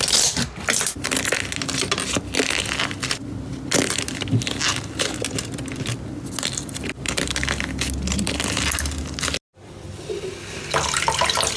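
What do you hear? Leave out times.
Slime being squeezed and stretched by hand.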